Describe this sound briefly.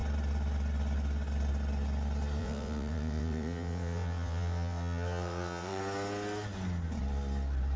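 1964 Lambretta Series 3 scooter's single-cylinder two-stroke engine running on the road.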